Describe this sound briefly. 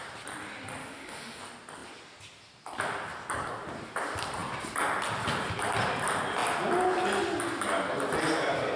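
Table tennis ball clicking sharply off bats and the table in rallies, with people's voices in the hall.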